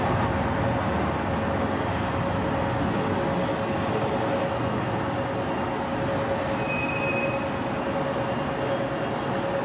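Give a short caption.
A train moving along the station platform: a steady rolling rumble and hum, with the wheels squealing at intervals.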